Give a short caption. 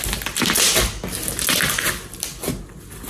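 A large glossy slime being kneaded, squeezed and poked by hand, giving irregular wet squelches in clusters with short quieter pauses.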